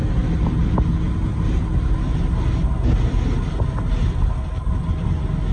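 Steady low rumble of engine and road noise inside the cabin of a Ripp-supercharged V6 Dodge Challenger cruising, with a few light clicks.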